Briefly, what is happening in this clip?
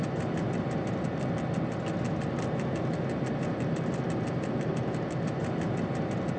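Diesel engine of a Dr12 locomotive running steadily, heard inside the cab as the train rolls along.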